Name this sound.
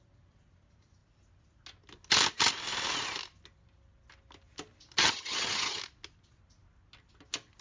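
power tool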